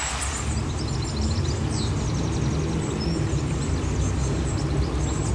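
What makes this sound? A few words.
nature ambience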